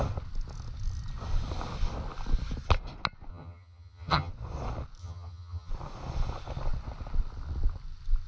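Wind buffeting a head-mounted camera's microphone, a steady low rumble, with a few sharp clicks about three and four seconds in from a spinning reel being handled during a cast.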